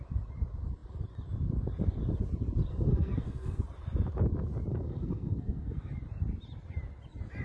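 Uneven low rumble of wind buffeting an outdoor microphone. A crow caws a few times, most clearly near the end.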